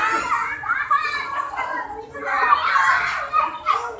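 Young children's voices chattering and calling out as they play.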